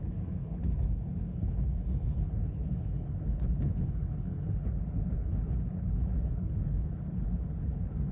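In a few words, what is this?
car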